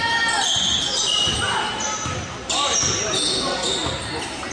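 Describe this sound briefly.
Basketball game sounds in a large, echoing gym: a ball bouncing on the hardwood floor and sneakers squeaking in many short chirps as players cut and stop.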